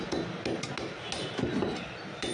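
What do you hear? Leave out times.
Butcher's cleaver chopping mutton on a chopping block.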